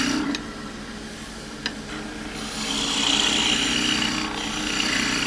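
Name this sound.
wood lathe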